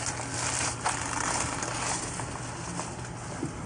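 Dry leaf litter crinkling and rustling under a blue tegu and a hand stroking it, with scattered light crackles that thin out after the first couple of seconds.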